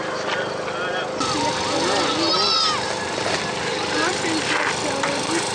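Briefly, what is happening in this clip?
Indistinct background voices of people talking, with no clear words, over a faint steady hum.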